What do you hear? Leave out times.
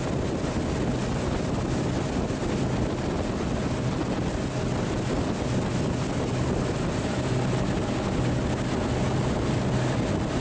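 Motorboat engine running steadily at cruising speed, a constant drone, with water rushing past the hull and wind buffeting the microphone.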